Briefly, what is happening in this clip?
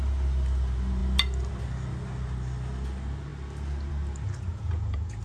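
A low rumble.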